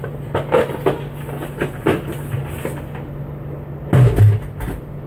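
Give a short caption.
Knocks and clicks of plastic bucket lids and packaging being handled and set down.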